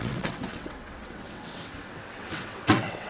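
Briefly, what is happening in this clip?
Things being handled and shifted on a tabletop.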